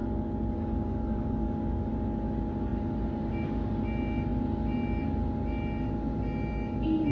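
London bus door warning beeps: a high beep repeated about six times, roughly one and a half a second, starting about halfway through, over the bus's steady running hum with a constant whine. Near the end a short sound falls in pitch.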